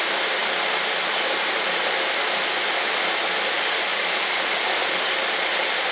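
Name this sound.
hiss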